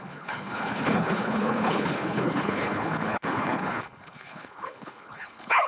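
Street traffic noise with a vehicle rushing past for about three and a half seconds, then quieter, with one short sharp call near the end.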